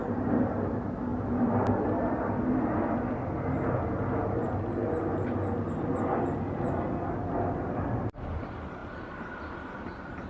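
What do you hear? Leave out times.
Embraer 175 regional jet's turbofans running on final approach, gear down: a steady jet roar that swells as the airliner passes overhead.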